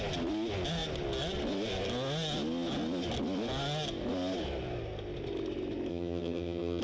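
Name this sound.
dirt bike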